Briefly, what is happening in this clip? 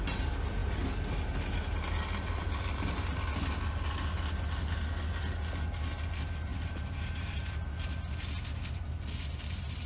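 A locomotive air horn sounds a chord in several blasts: a long one, a run of short ones.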